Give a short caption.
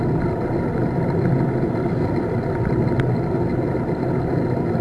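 Steady rush of wind over the microphone of a handlebar-mounted camera on a road bike rolling fast down a descent, mixed with the noise of the tyres on asphalt.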